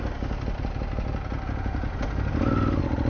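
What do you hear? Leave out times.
Ducati Monster 821's twin-cylinder engine with an SC-Project exhaust running at low revs.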